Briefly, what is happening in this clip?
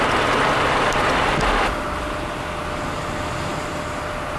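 Outdoor background noise.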